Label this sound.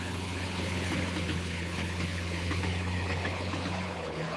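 pickup truck engine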